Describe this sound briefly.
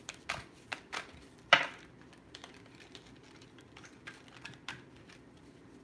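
A tarot deck being shuffled by hand.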